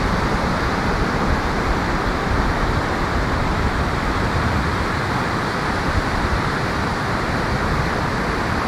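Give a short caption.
Steady rush of surf breaking on a sandy beach.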